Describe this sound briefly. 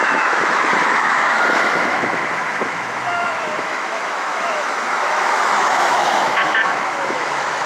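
Traffic passing on a busy highway.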